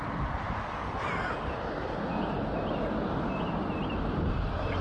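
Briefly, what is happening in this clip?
Road traffic going by on a busy road.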